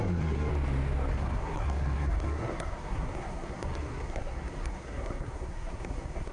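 Freezing rain ticking lightly and irregularly on an umbrella. A passing car's engine, its tone falling, fades out over the first two seconds or so.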